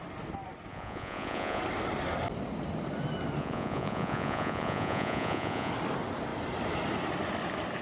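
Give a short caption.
Wooden roller coaster train running over its track, a loud continuous rumble of wheels on the wooden structure. Its level and tone change abruptly several times.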